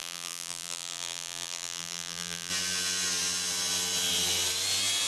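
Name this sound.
power tool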